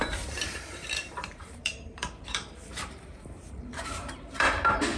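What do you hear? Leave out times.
Hand wrench working the bolts of a Ford 3600 tractor's rear axle housing being unbolted: scattered metallic clicks and taps of steel tool on bolts and casting.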